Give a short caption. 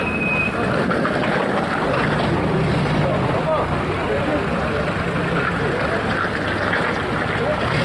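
Engines of World War II-era army jeeps and trucks running on a street.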